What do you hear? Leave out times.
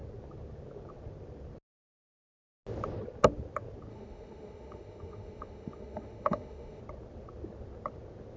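Trail-camera audio.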